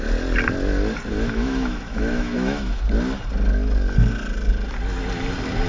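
KTM two-stroke enduro motorcycle engine revving up and down again and again as the throttle is opened and closed on a rough rocky trail. A couple of short knocks from the bike over the ground, about half a second in and past the middle.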